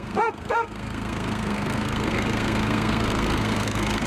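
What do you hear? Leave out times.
Stels ATV 300B quad bike engine running steadily as the quad is ridden over snow.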